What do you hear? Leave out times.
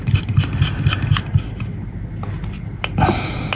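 Quick run of faint small metallic clicks and scrapes as the brass Fat Rabbit RTA deck is twisted onto the box mod.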